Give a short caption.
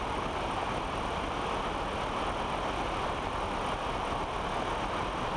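Steady wind rush and engine drone of a weight-shift microlight trike in cruise flight, picked up by a camera mounted on its wing.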